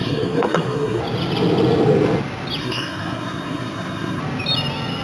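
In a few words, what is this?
croquet mallet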